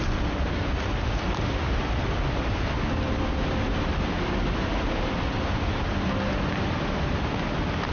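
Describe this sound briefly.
Steady rush of river water pouring over the rocky, stair-stepped Norden Chute, an even noise with no pauses.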